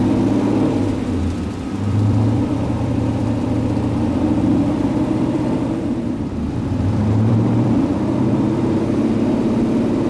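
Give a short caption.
LS3 V8 of a Factory 5 '35 hot rod truck running on a chassis dyno. The engine holds steady speeds and steps down and up in pitch a few times.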